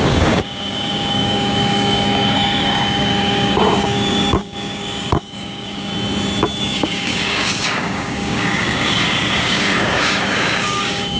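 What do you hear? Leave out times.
CNC router spindle running with a steady whine while its bit cuts a winding groove through a sheet of board, the cutting making a coarse hiss.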